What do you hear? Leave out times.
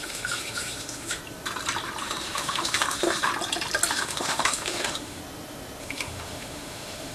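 Rose water poured from an enamel pot through a gauze strainer.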